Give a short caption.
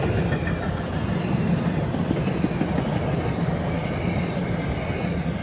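CSX intermodal freight train's empty well cars rolling past: a steady rumble of steel wheels on rail that swells and eases as the cars go by.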